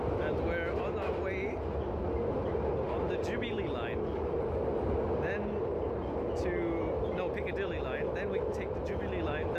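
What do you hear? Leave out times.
Loud, steady rumble of a London Underground train running, heard from inside the carriage.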